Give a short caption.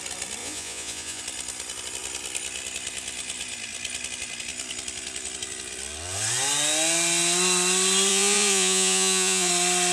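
Two-stroke chainsaw idling with a rapid pulsing.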